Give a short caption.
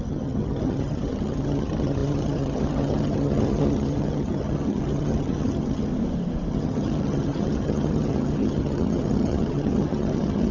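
Briggs & Stratton LO206 single-cylinder four-stroke kart engine running hard, heard onboard, its pitch rising and falling over and over as the kart accelerates down the straights and slows for corners, with other LO206 karts running close by.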